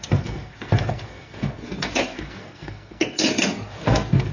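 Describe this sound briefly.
Metal clicks, creaks and clanks of a steel two-jaw gear puller being worked against a Škoda Felicia alternator's rotor shaft, the jaws and housing knocking on a workbench.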